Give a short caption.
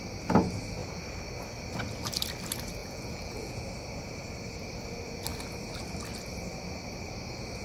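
A steady chorus of night insects, several constant high-pitched trills going without a break.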